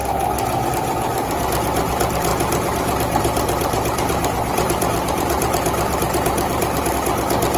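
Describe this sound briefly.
Pfaff electric sewing machine stitching a long straight seam through fabric at a steady speed.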